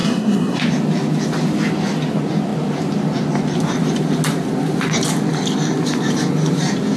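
A crawling baby's hands patting and scuffing on a brick floor: scattered soft taps and rustles, one sharper tap about half a second in, over a steady low hum.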